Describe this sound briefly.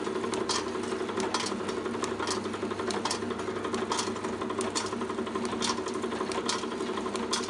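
Automatic vertical form-fill-seal pouch packing machine running.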